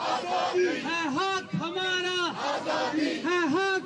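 Crowd of protesters shouting a slogan in unison, led by a man on a handheld microphone; short, loud shouted phrases repeat over and over.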